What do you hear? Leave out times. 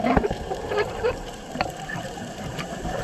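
Underwater ambience picked up by a diver's camera.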